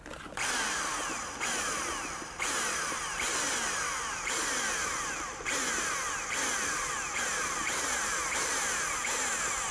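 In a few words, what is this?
mixer drill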